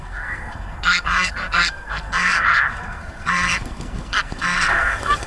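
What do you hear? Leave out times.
Flock of domestic geese honking repeatedly.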